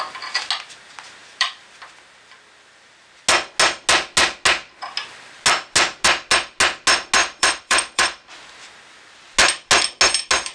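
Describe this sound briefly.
Metal-on-metal hammer blows on an old hinge pin used as a drift, driving the detent arm pin into a 1967 Mustang's cast steel lower door hinge. A few light taps come first.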